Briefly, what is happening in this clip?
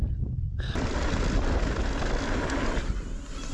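A mountain bike riding down a dirt trail: rumble and rattle of the bike, with wind buffeting the microphone.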